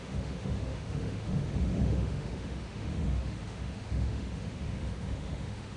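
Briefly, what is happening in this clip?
Thunder rumbling over steady heavy rain.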